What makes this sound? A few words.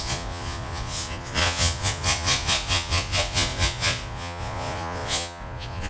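scrubbing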